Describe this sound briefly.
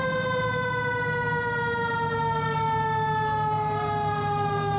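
Fire engine siren wailing: it rises, falls, winds up again.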